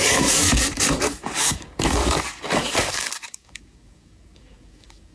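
Cardboard shipping box flaps and packing inserts being opened and handled: rustling and scraping with a few sharp knocks for about three and a half seconds, then near silence.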